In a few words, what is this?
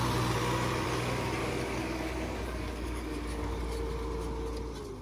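tractor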